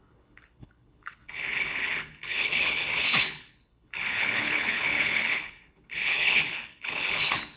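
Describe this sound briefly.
The small battery-powered electric motors and gearing of a GMP electric ladder fire truck toy, whirring in about a dozen short start-stop bursts as the remote's buttons drive the aerial ladder up and down.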